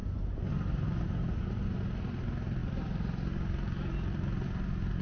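A motor vehicle's engine running, growing louder about half a second in and holding steady over a low hum.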